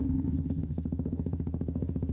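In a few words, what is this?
motorcycle engine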